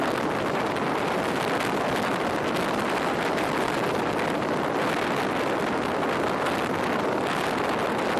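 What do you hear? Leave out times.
Steady rush of wind on the microphone over the rolling noise of a passenger train running at speed, heard from beside the carriage.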